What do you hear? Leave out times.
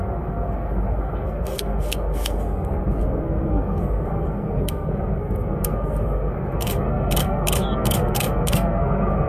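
Norfolk Southern diesel-hauled double-stack freight train crossing a high trestle: a low rumble that grows steadily louder as the lead locomotive comes onto the bridge and the container cars follow.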